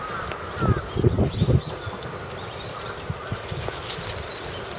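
Outdoor ambience with birds chirping and a few low thumps about a second in.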